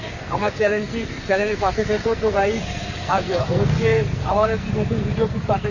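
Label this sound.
engine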